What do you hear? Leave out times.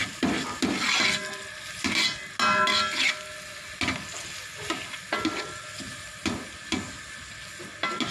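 A metal ladle scraping and clinking against the aluminium inner pot of a rice cooker as sliced shallots and garlic are stirred, with a light sizzle of them frying in oil.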